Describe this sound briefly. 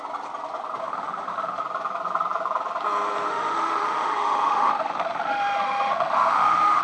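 Sound-decoder recording of a Class 205 'Thumper' diesel-electric unit played through a model locomotive's small speaker.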